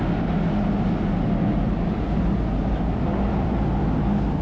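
Harbour ferry's engines running with a steady deep rumble as it comes alongside the landing pontoon, with its propeller wash churning the water.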